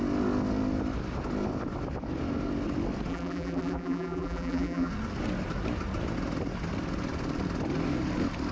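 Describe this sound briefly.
Dirt bike engine running under load.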